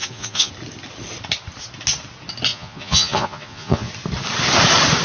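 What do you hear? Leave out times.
Scallops in their shells tipped from one pan into a hot pan on a gas stove.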